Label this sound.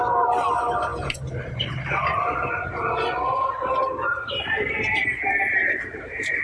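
voice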